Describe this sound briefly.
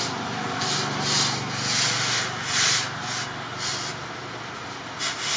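Red-hot forged steel knife blade quenched in a water trough, hissing and sizzling in bursts as it is plunged in and drawn through the water.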